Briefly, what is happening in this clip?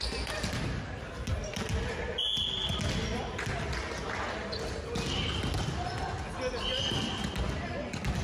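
Indoor volleyball rally on a hardwood gym court: repeated sharp slaps of the ball being hit and bouncing, sneakers squeaking briefly on the floor a few times, and players' voices calling indistinctly, all echoing in the large hall.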